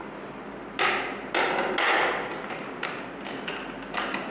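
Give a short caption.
Irregular clicks, knocks and light metal rattles from a thin metal connector rod being fitted into a wooden table leg on a metal cross support.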